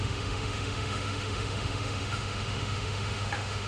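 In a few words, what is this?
motor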